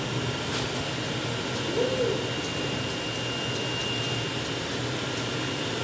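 Large-format flatbed cutting plotter at work, cutting printed sticker vinyl: a steady machine hum and whir with a thin high whine over it.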